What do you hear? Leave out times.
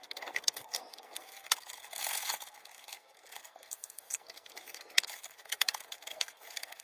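Hand-cranked Kobalt auto-feed drum snake turning its steel cable down a clogged kitchen sink drain: irregular scraping and rattling clicks as the cable works against the clog.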